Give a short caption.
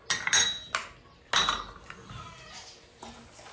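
Kitchen utensils clinking against a mixing bowl as yeast is added to the bread mixture.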